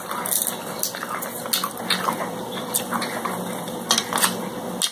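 A person chewing and biting food close to the microphone, with a sharp click or crunch about every second.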